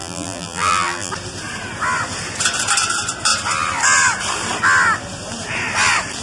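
Dry charcoal mudpie with glitter crumbling and crunching between the hands into a pile of charcoal powder. Over it, a bird gives short, harsh calls about once a second.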